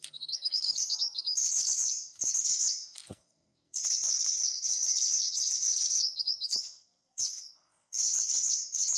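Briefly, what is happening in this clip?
Minivet (burung mantenan or sepah, genus Pericrocotus) calling noisily.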